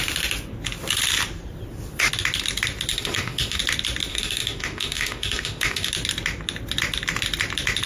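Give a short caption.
Typing on a PC Mode Envoy mechanical keyboard with Alexotos Obscura switches, an FR4 plate and no foam, its PCB not screwed in: fast runs of keystroke clacks with short pauses.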